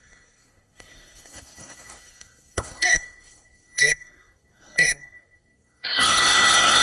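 Gym workout timer's countdown: three short beeps about a second apart, then one long beep lasting about a second that marks the end of the time cap.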